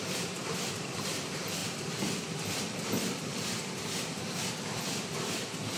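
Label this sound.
paper cup machine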